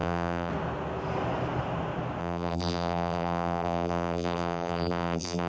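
Steady low rumble of outdoor vehicle and traffic noise, with no voices.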